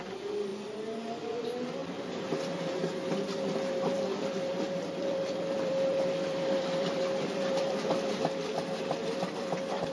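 Hitachi 850LC excavator's diesel engine and hydraulics running under load, heard from inside the cab. A steady whine rises in pitch about a second in and then holds, with scattered light clicks and rattles over it.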